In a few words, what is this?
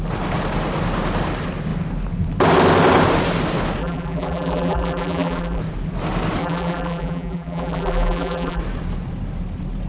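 machine gun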